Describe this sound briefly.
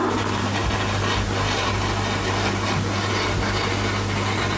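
Craft knife blade scoring slowly through thick card on a cutting mat: a faint, scratchy rasp under steady hand pressure.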